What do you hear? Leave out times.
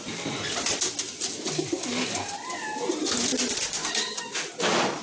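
Fancy domestic pigeons cooing in a coop, broken by about four loud, short flurries of wing flaps.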